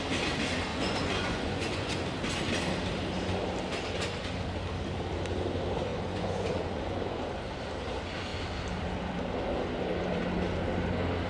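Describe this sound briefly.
EF66 electric locomotive hauling a dead EF64 locomotive and one empty container flatcar pulls away and passes, its wheels clicking over rail joints and points.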